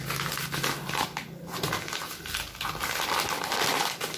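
Plastic wrapping crinkling as it is handled and pulled open by hand, in irregular crackles that get busier about three seconds in.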